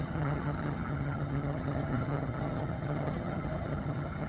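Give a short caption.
Honda CBR250R's single-cylinder engine on its stock exhaust while riding at speed on a wet road, under steady wind noise and tyre hiss.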